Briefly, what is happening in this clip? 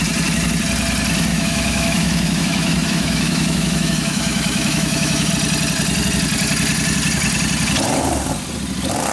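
Royal Enfield Interceptor 650's parallel-twin engine idling steadily through its twin exhausts.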